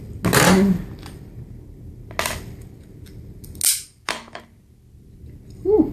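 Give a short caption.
Shell of a cooked crab cracking and snapping as it is broken open: a dozen or more sharp cracks at irregular intervals.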